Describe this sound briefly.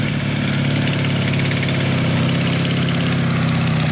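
WWII-style military sidecar motorcycle engine running steadily at low revs as the outfit rolls slowly along.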